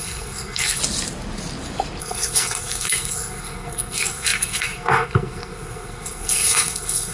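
Light rustling and scattered clicks of box packaging and small accessories being handled, with a sharp click about three seconds in and a louder knock about five seconds in.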